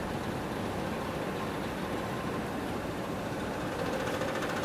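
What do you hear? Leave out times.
Gravure printing machine running idle: a steady mechanical running noise with a fast, even ticking from its moving parts.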